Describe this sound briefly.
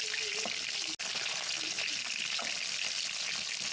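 Climbing perch frying in hot mustard oil in a metal kadai: a steady crackling sizzle full of small pops, with a metal spatula stirring and turning the fish. The sizzle breaks off for a moment a few times.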